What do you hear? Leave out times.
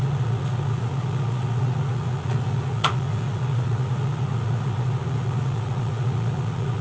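Steady low droning hum in the background.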